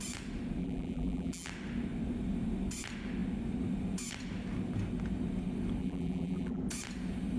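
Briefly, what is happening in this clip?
Cold welding machine firing pulsed spot welds along a metal seam with no filler wire.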